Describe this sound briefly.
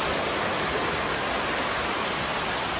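Steady rush of falling water from a waterfall cascade, a dense even hiss.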